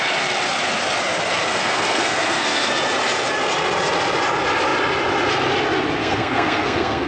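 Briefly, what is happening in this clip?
Twin-engine Boeing 737 jet airliner at takeoff thrust as it lifts off and climbs away, a loud, steady jet-engine rush with a whine above it.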